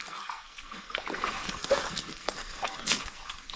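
Small rowing boat on the water: oar strokes splashing, with water trickling and sloshing against the hull and a few light knocks.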